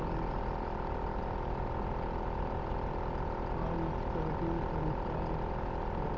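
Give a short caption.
T-Max 4x4 portable air compressor running steadily as it inflates a tyre, a constant motor hum with a steady whine. The tyre is already over its target pressure.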